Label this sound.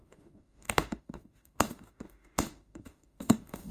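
plastic wrap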